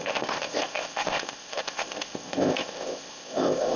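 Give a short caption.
A cheap dollar-store 3x3 plastic puzzle cube being turned by hand, its layers giving quick, irregular clicks and clacks as they snap round. It is a stiff-turning cube that catches.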